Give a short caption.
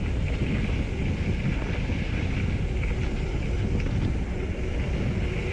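Wind rumbling hard on the camera's microphone during a fast mountain-bike ride downhill, with the bike clattering and rattling over rough trail throughout.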